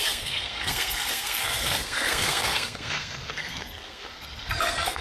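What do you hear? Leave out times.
Bicycle riding over a rough ridge track: a rushing noise that swells and eases.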